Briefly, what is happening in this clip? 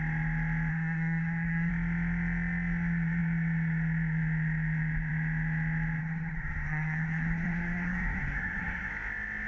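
Kawasaki motorcycle engine heard from the bike itself while riding.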